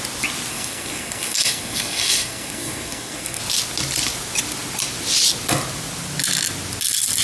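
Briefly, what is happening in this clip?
Glass seed beads clicking and scraping against a paper plate as they are picked up and strung onto thread, with light rustling of the thread being pulled through; short scattered clicks and scratchy rustles.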